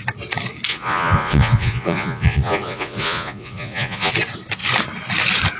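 Hand mashing chopped onion, green chilli, mustard oil and salt in a small steel bowl, fingers squeezing the mix and rubbing against the metal in a run of irregular short scrapes. There are a few low thumps between about one and two and a half seconds in.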